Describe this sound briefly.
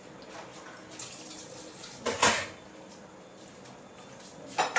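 Steel kitchenware clattering as pots and utensils are handled. Softer knocks come first.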